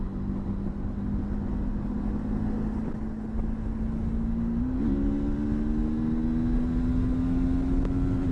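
TVS Apache RTR 310's single-cylinder engine running at highway speed under wind rumble. Its note steps up about four and a half seconds in, then climbs slowly as the bike accelerates.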